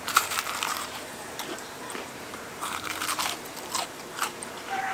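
Crunchy bite into a deep-fried chicken drumstick with a crisp bacalaito-batter crust, followed by chewing with more crackling crunches around the middle and toward the end.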